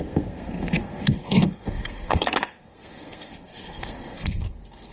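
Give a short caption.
Rope being handled and cut with a hand cutting tool.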